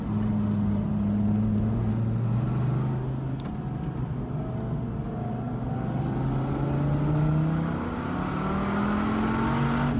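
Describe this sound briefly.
Sports car driven hard on a racetrack, heard onboard.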